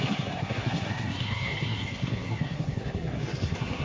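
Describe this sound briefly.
Motorcycle engine running at low speed, heard from on the bike.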